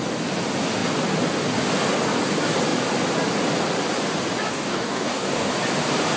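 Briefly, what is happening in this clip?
Ocean surf breaking and washing up a sandy beach.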